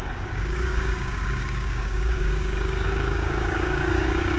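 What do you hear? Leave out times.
A small motorcycle's engine under way, its note climbing and dropping several times as the throttle is opened and closed. A steady low rumble of wind buffets the helmet-mounted microphone.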